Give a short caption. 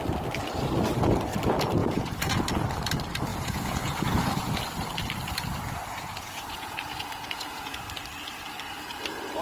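Bicycle riding along a tarmac path: steady rolling noise from the tyres on asphalt, with frequent small clicks and rattles from the bike.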